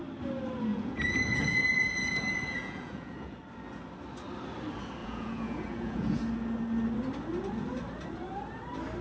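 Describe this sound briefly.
JR 209 series electric train's VVVF inverter and traction motor whine heard from on board, over running rumble.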